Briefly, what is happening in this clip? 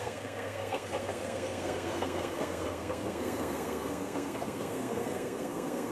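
Ohmi Railway electric train 805F approaching and passing on the track.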